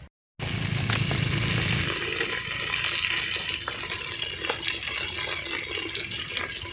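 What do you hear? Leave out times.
Open wood fire crackling under a clay pot, with scattered sharp pops.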